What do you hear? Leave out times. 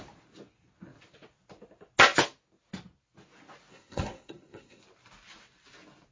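An ATV seat with a leatherette cover being handled and turned over on a worktable: irregular rustling, rubbing and light knocks of the cover and plastic seat base.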